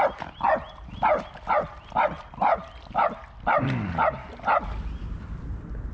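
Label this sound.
dog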